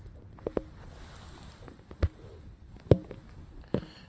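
A few short, sharp clicks and knocks at irregular intervals over a quiet background: handling sounds close to the microphone.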